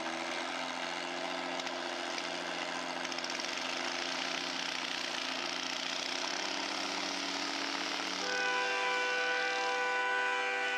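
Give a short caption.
Antique farm tractor engine running at full throttle under heavy load as it drags a weight-transfer pulling sled, the engine note holding steady with slight drifts in pitch.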